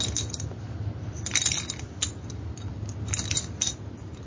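Light clicking and clinking as a wooden toy tanker car is handled and turned over in the hand, its wheels and fittings knocking, in several short clusters.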